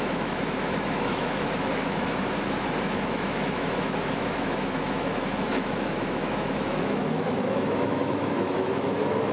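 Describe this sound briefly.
Interior sound of a 2011 Gillig Advantage transit bus with a Cummins ISL9 diesel and Allison B400R automatic transmission pulling away from a stop: a steady engine drone.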